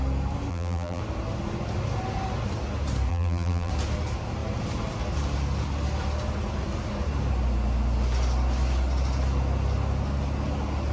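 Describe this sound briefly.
Alexander Dennis Enviro 500 MMC double-decker bus's Cummins diesel engine under way, heard from inside the passenger cabin.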